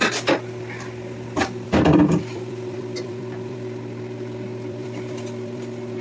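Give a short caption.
Steady low kitchen appliance hum.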